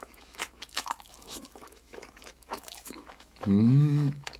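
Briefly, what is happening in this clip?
Close-miked chewing of sauce-glazed grilled freshwater eel: steady wet mouth clicks and smacks.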